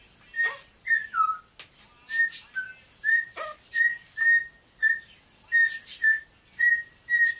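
African grey parrot whistling a run of short notes at one steady pitch, about two a second. A few notes slide quickly downward.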